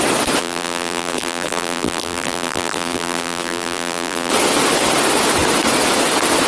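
A woven bamboo drying mat being lifted and rolled up, giving a scatter of light clicks and knocks, most of them about one and a half to two and a half seconds in and two more near the end, over a steady outdoor hiss with a thin high buzz.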